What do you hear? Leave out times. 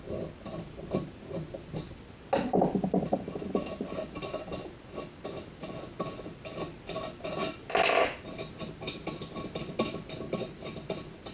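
Connecting rod cap being unbolted and removed from a Tecumseh HSK70 crankshaft with hand tools: runs of small light metal clicks and ticks, broken by several sharp knocks of tools and parts set down on a wooden table.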